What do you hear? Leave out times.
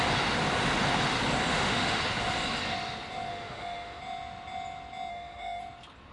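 Japanese level-crossing alarm ringing in a steady, rhythmic ding-ding.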